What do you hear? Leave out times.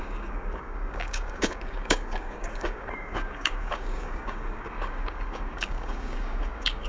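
Close-miked chewing and biting of boiled pork rib meat, with many small wet mouth clicks scattered throughout.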